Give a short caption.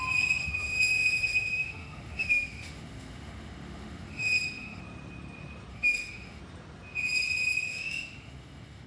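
Alishan Forest Railway train, a diesel locomotive hauling passenger cars, rolling slowly past on narrow-gauge track with a steady rumble.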